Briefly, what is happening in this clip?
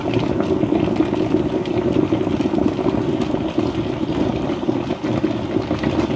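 Small electric kettle heating water close to the boil. A steady low bubbling rumble has taken over from the bright hiss, with single bubbles popping distinctly enough to almost count.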